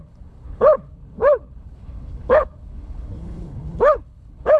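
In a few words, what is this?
dog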